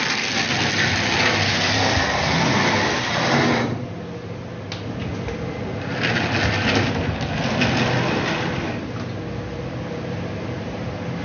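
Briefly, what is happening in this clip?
Model railway steam tram, a DC analog model, running on its track: the small electric motor whirs and the wheels clatter over the rails.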